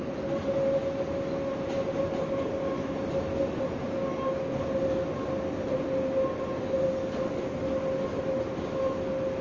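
R143 subway car running at a steady speed, heard from inside the car: continuous rumbling wheel and track noise under a steady hum that holds one pitch, with a few faint clicks.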